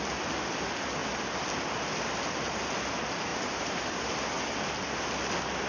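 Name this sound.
rain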